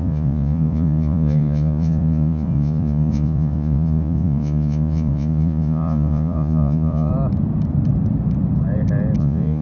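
Steady low airliner cabin drone in flight, with scattered light clicks of a plastic fork against an aluminium foil meal tray. Faint voices talk in the background, most clearly after about six seconds.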